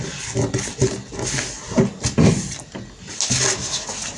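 Hands folding and creasing a sheet of printer paper on a tabletop: soft, intermittent rustles and scrapes of paper against paper and table.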